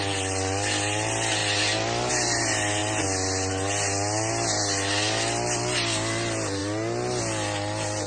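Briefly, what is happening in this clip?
Backpack brush cutter (Tanika 338) running at high revs while its blade cuts thick grass and weeds. The engine pitch dips and recovers over and over as the blade bites into the growth.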